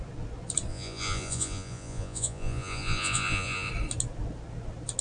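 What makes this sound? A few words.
computer mouse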